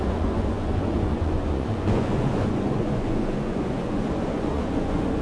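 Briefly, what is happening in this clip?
Fast river water rushing steadily through rock channels, loud and close, with a heavy low rumble.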